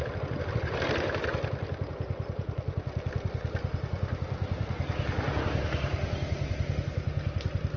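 A small engine running steadily, with an even low putter of about ten pulses a second.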